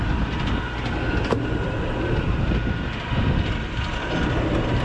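Anchor capstan on the boat's deck running as it hauls in the anchor rope, a steady mechanical running over the low rumble of the boat's engines, with one sharp click about one and a half seconds in.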